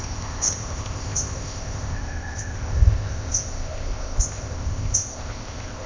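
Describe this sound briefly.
A rooster crows faintly a few times in the distance.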